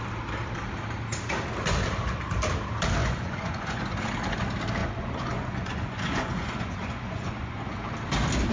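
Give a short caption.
Mack MRU refuse truck with a McNeilus rear-loader body idling while a steel dumpster is rolled up and hooked to it, with scattered clanks.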